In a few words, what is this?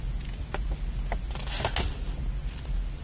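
paper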